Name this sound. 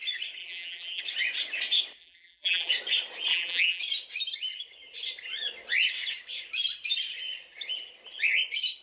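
cockatiel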